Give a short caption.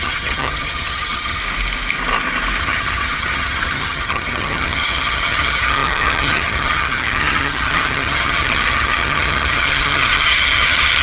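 Drift trike rolling and sliding downhill on asphalt, its wheels hissing on the road under wind rush on a helmet-mounted microphone.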